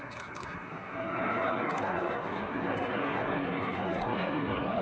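Airliner engine noise: a steady, dense rush that swells about one and a half seconds in and then holds.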